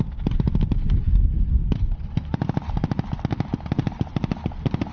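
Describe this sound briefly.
Bursts of automatic gunfire and single shots cracking out one after another over the low running of armoured vehicle engines.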